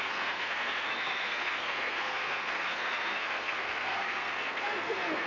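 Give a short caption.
Studio audience applauding steadily, with a few cheers and voices calling out over the clapping.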